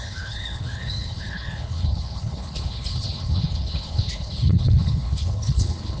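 A quick series of about five short, high, arched chirping calls, then a steady low rumble with a couple of louder bumps about four and a half seconds in.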